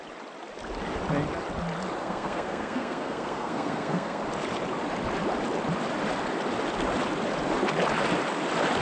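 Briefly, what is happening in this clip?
Rushing river water, a steady wash of whitewater.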